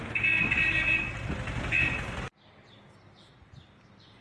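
Street traffic rumbling, with short high-pitched horn or beeper tones sounding in a few bursts. About two and a half seconds in it cuts off abruptly to a much quieter spot where small birds chirp, about three short falling chirps a second.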